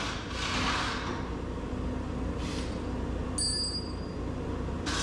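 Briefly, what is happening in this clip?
Bobcat 435 compact excavator's diesel engine running steadily, with several stretches of hissing noise over the engine hum.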